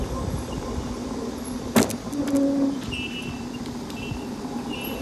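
Electric bike riding: a steady motor hum with road and wind rumble, and a single sharp click about one and a half seconds in.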